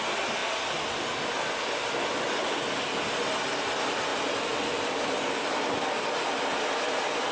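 ULESM WY602-A ionic hair dryer with a 1400 W high-speed brushless motor running steadily: an even rush of blown air with a hiss that reaches high up.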